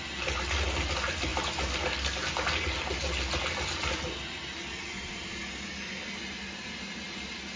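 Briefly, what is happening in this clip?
Shallow bathwater splashing as an F2 Savannah cat paws and smacks at it in a bathtub: three short bursts.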